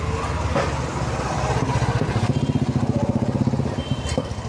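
Street traffic dominated by a small motor vehicle engine running, with a rapid even pulsing that is loudest around the middle and fades near the end.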